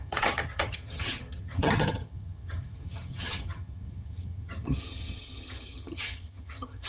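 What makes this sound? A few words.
plastic tubing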